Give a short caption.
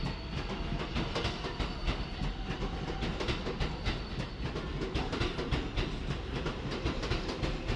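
An MTA 7 train of R188 subway cars departing along an elevated steel track and accelerating away.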